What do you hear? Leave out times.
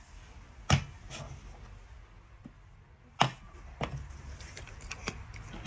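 Cups knocked and set down on a hard tabletop board as they are shuffled.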